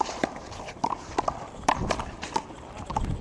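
Handball rally: sharp slaps of the small rubber ball off hands, wall and court, mixed with short sneaker squeaks on the court surface, the loudest hit about two seconds in.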